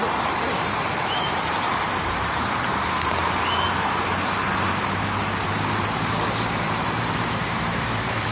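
Steady rush of a high, fast-flowing river, with a couple of faint short high chirps and a brief high trill over it.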